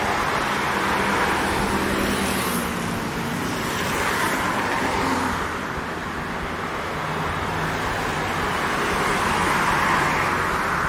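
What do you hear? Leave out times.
Street traffic: car engines running and passing, a steady road noise with engine hum that swells and fades as vehicles go by.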